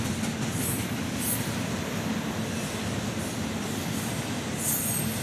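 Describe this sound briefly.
Double-stack intermodal freight cars rolling steadily past: a continuous rumble of steel wheels on rail, with scattered short high clicks and squeals from the wheels.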